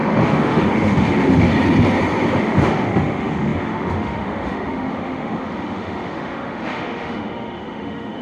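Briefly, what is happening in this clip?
West Midlands Metro CAF Urbos 3 tram running past close by, a steady high whine over the rumble of its wheels on the rails, with scattered clicks as it crosses joints.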